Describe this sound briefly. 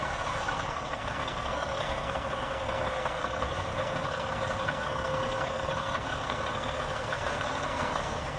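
A 2006 International TranStar 8600 semi tractor with a Caterpillar C13 Acert 12.5-litre inline-six turbo diesel, running as the truck pulls forward and turns.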